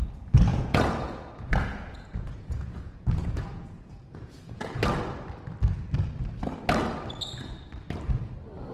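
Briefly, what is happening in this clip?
A squash rally.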